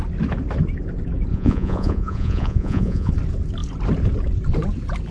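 Small waves lapping and slapping against the hull of a bass boat in short, irregular splashes, over a steady low rumble.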